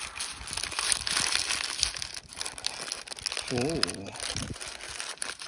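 A white paper snack bag crinkling and rustling as fingers pull the paper back from the food, with some light tearing of the paper. A brief wavering voice sound comes about two-thirds of the way in, and the crinkling stops suddenly just before the end.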